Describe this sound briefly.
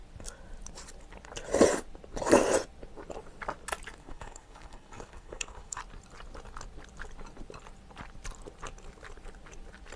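Close-up eating sounds: wet chewing with many small mouth clicks.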